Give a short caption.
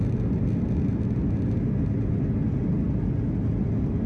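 Cabin noise inside a Boeing 737-900 taxiing, heard from a window seat over the wing: the steady low rumble of its CFM56-7B turbofans and the airframe rolling on the ground, with no spool-up or change in pitch.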